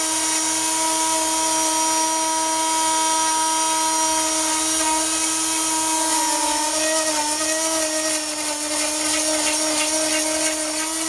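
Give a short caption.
Electric wood router running at high speed with a steady high whine, its bit cutting a wooden spar being rounded on a router lathe.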